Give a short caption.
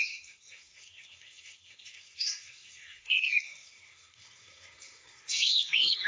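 An oriental magpie-robin singing.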